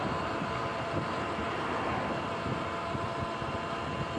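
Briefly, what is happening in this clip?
Sur-Ron electric dirt bike's motor and drivetrain whining as it is ridden on pavement.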